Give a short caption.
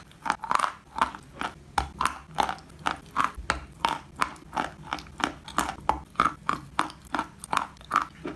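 Close-miked biting and chewing of a crumbly block of white chalk.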